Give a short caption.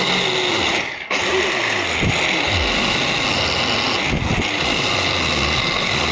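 Handheld angle grinder running with its disc worked along a thin steel sword blade.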